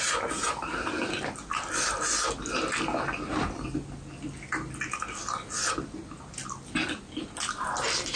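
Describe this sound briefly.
Close-miked eating sounds: chewing and wet lip-smacking with many sharp mouth clicks as rice and fried tofu are eaten by hand.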